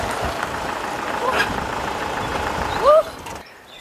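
A Citroën minivan driving slowly over gravel: engine running and tyres crunching on the stones, with two short rising voice calls, the second and louder one about three seconds in. The sound cuts off suddenly just after.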